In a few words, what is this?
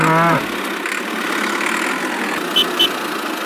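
cow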